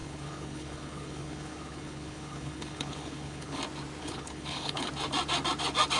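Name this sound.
jeweller's saw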